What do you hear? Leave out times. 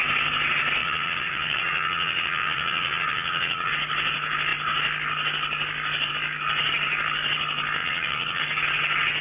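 A dense night chorus of small frogs and crickets calling together. It is a steady, rapid trilling and chirping with no pauses.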